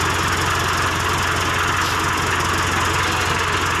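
Diesel engine of heavy hydraulic equipment running steadily with a constant low hum while a suspended man-cage is hoisted.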